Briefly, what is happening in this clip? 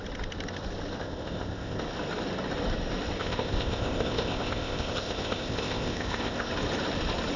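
Kubota DC-70 combine harvester's diesel engine running steadily as the machine cuts rice.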